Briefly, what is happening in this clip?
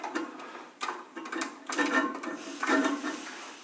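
Irregular small clicks, taps and scrapes of a screwdriver and metal chassis parts while M3 self-tapping screws are driven into plastic.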